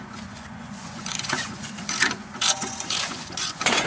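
A 17 mm socket ratchet and wrench working the eccentric cam bolt of a car's rear lateral link loose: irregular ratchet clicks and metal-on-metal knocks, with a low steady hum underneath.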